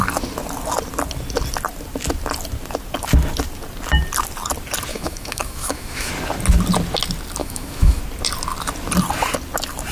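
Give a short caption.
Close-up eating sounds: chewing a soft souffle omelette, with light taps and scrapes of a metal knife and wooden fork on a ceramic plate.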